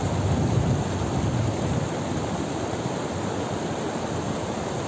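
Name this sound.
stream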